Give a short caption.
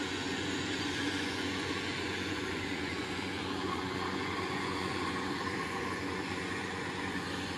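Tracked rice combine harvesters running steadily, engine and threshing machinery together, slowly growing quieter as the nearest machine moves away.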